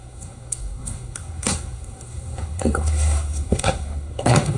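Scissors and a rubber balloon being handled: scattered small clicks and rubbing, with a sharp click about a second in, a low rustle a second later, and a few louder clicks near the end.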